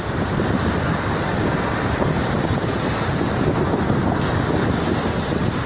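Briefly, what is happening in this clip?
Sea waves breaking and washing up a sandy beach, with strong wind buffeting the microphone in a steady low rumble.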